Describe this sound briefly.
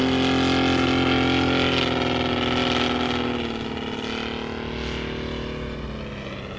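Saito FG-60R3 60cc three-cylinder gas radial engine running at flight power in a radio-controlled P-47 model flying overhead.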